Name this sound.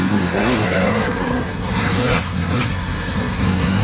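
dirt bike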